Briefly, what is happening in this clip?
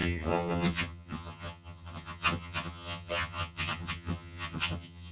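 Wooden puzzle box worked by hand: an irregular run of small wooden clicks and knocks as its notched letter sliders are pushed from position to position.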